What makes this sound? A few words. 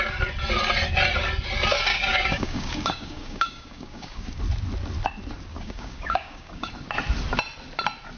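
pouring oil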